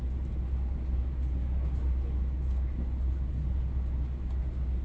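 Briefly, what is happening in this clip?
Train interior on board a moving carriage: a steady low rumble of the running train, with light knocks and rattles now and then.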